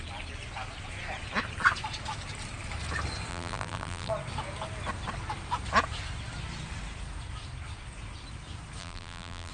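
White domestic ducks quacking in short, scattered calls. The loudest come about one and a half seconds in and again about five and a half seconds in.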